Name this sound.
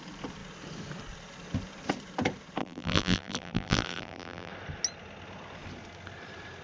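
fishing tackle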